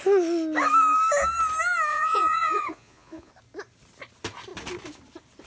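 A toddler's voice: a short falling call, then a long, high-pitched shriek held for about two seconds that stops abruptly. Faint scattered clicks and rustles follow.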